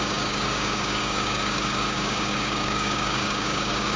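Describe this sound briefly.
Champion 3400-watt dual-fuel inverter generator running steadily in economy mode, with an even engine hum and no change in speed.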